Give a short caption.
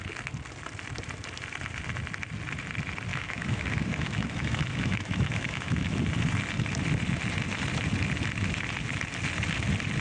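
Heavy wind buffeting on the microphone, growing louder, while moving along with a cyclist on a gravel road.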